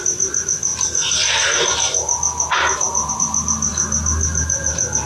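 A cricket chirping steadily in a high, rapidly pulsing trill, with one sharp click about two and a half seconds in.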